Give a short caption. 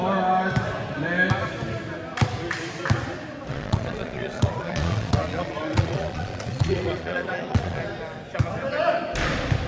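A basketball bouncing on a sprung indoor hall court under player chatter.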